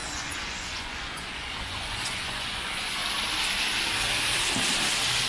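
Cars driving along a rain-wet city road, their tyres hissing on the wet surface; the hiss grows louder about halfway through. The sound cuts out for an instant just before the end.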